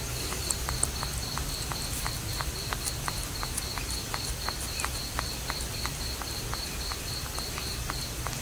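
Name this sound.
monkey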